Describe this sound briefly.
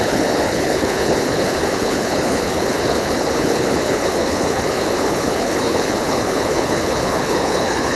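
Water spilling over a low concrete weir: a steady, even rushing.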